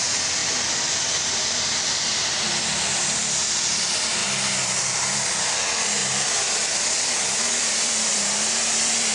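Turbocharged diesel engine of a green John Deere pro stock pulling tractor running flat out under full load as it drags the weight-transfer sled down the track. The engine note is loud and steady, its pitch wavering slightly in the last few seconds.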